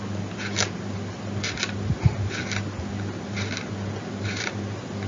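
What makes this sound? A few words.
stylus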